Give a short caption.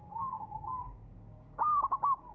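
Zebra dove (perkutut) calling.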